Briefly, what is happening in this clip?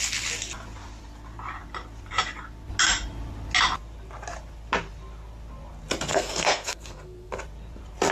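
A kitchen knife cutting garlic and onion on a plastic cutting board.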